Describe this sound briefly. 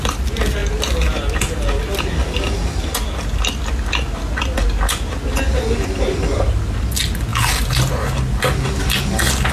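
Close-miked eating: crispy batter-fried food bitten and chewed, with many short crunches and wet mouth sounds.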